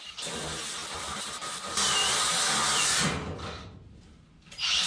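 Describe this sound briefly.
Power tool cutting through the corrugated steel wall of a shipping container, throwing sparks.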